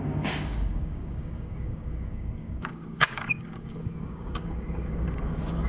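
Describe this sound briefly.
A narrowboat engine running steadily under a rushing noise of water and wind. After a sudden cut, birds chirp over a lower, steady engine hum.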